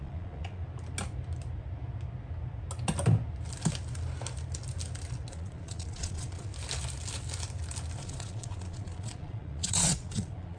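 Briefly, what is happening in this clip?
Thin clear plastic bags crinkling and rustling as bags of crisp chiffon-cake rusks are handled, with a few sharp clicks and knocks.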